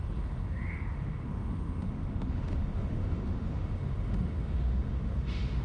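Steady low outdoor rumble, with a brief high chirp about a second in and a short rustling hiss near the end.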